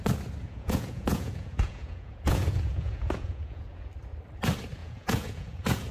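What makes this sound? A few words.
fireworks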